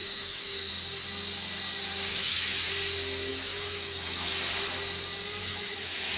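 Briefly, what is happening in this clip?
KDS 450 Quiet electric RC helicopter spooling up.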